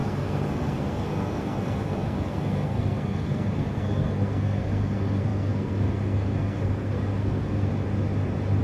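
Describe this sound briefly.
A steady low machine hum, like a motor or engine running.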